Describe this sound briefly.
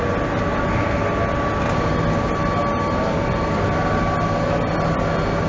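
Steady hum and hiss of factory-floor machinery.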